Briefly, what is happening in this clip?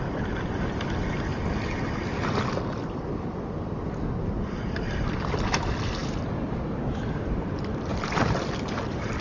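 Steady wind and water noise on a boat at sea.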